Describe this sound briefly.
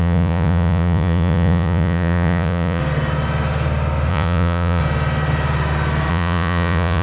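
Kubota crawler combine harvester's diesel engine running steadily, with a strong low hum.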